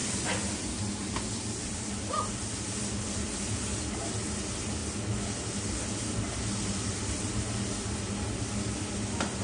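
Sliced mushrooms sizzling steadily in a hot frying pan, with a couple of sharp clicks near the end.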